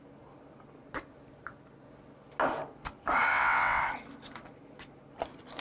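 A man's loud breathy exhale, like a "kyaa" after a shot of soju, a little over three seconds in and lasting under a second, amid faint chewing and mouth clicks.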